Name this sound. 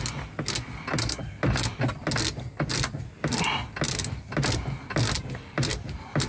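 combination lock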